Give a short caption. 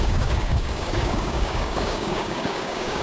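Wind buffeting the camera's microphone at riding speed, around 30 km/h, with the hiss of snowboards sliding over packed snow.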